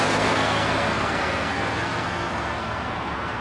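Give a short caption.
Road traffic noise: a faint steady whine.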